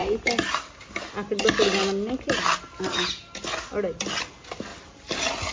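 Steel spoon stirring and scraping a thick adadiya dough mixture round a large metal pot, with repeated scrapes and clinks of metal on metal.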